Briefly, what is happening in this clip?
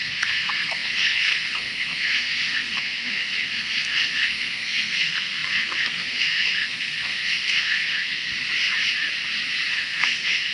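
Steady night chorus of insects, a dense high shrill trilling with a slight pulse, with a few faint clicks now and then.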